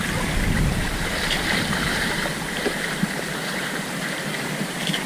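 Water rushing along the hull of a sailing yacht under way, with wind buffeting the microphone, heaviest in the first couple of seconds.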